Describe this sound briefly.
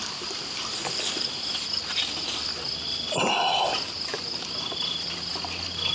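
Steady high-pitched chorus of insects.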